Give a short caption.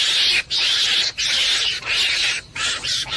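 Mongoose (garangan) lure call: a harsh, hissing screech that repeats in long runs broken by short gaps, played to draw mongooses in.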